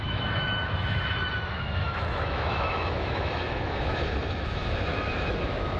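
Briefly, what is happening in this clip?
Boeing 757 jet airliner on final approach with its engines at low power.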